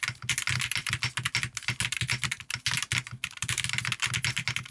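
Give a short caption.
Typing sound test on a Wuque Studio Freya aluminium mechanical keyboard with Gateron Unicorn linear switches and PCB foam.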